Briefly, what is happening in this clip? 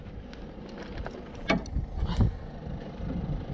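Steel combination spanner clinking against a nut on the car's front suspension as it is turned, lifted off and refitted: several sharp metal clicks spaced irregularly, over a low background rumble.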